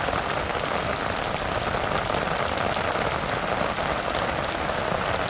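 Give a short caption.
Steady rain falling on a river, an even hiss of drops that holds constant with no let-up.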